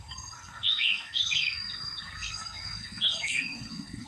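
Red-whiskered bulbuls calling: a series of short chirps, several in quick succession about a second in and more about three seconds in, over a faint steady high tone.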